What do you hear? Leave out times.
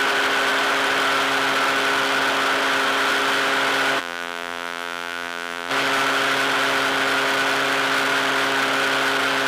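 Model aircraft's motor and propeller heard from the onboard FPV camera, a loud steady hum at an even pitch over a constant hiss of rushing air.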